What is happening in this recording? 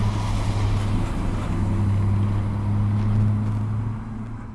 Sound effects > Vehicles
VEHBy-Tascam DR05 Recorder, CU Truck, Delivery, Pass By Nicholas Judy TDC
A delivery truck passing by.
truck, delivery, Tascam-DR05, pass-by, Tascam-DR-05, Tascam-brand